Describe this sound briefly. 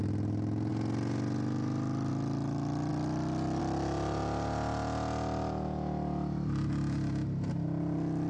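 Indian Scout Bobber's V-twin running through a Hacker Custom Mayhem aftermarket exhaust while riding: the engine note rises as it accelerates, drops at each gear change, falls away as it slows.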